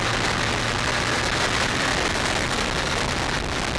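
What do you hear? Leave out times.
Loud, steady wind rush over the microphone of a motorcycle riding at speed, with the BMW K1200R Sport's inline-four engine running steadily underneath.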